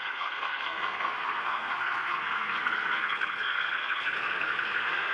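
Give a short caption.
Model train running along the layout's track: a steady whine and squeal from the locomotive's motor and the wheels on the rails, its pitch drifting slowly up and down.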